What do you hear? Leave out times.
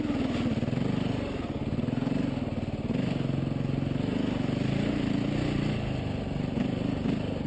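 KTM EXC enduro dirt bike engine running under load as the bike is ridden, its revs rising and falling with the throttle.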